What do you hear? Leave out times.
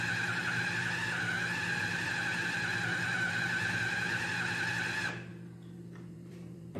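Electric food chopper's motor running steadily as it grinds beef and sago-flour meatball dough.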